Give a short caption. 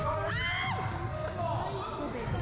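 Basketball bouncing on a hardwood gym floor during play, with many overlapping voices of players and onlookers calling out throughout.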